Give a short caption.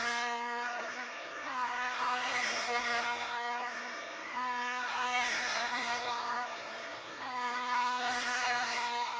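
Stunt car spinning continuous donut burnouts, the engine held at high revs against spinning, smoking tyres in one steady sustained note.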